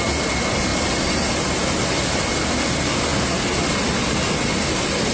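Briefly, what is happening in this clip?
Steady, loud din of a canning line's conveyors and machinery running, with a faint steady whine over it.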